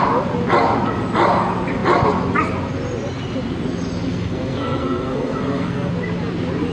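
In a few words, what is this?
dog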